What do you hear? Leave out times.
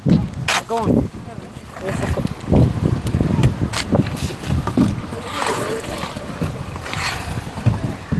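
Stunt scooter being ridden on skate-park ramps: irregular clacks and knocks of wheels and deck on the surface, with faint voices in the background.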